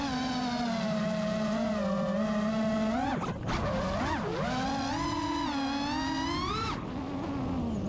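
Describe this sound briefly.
FPV quadcopter's brushless motors whining, the pitch rising and falling constantly with the throttle, with several deep swoops down and back up.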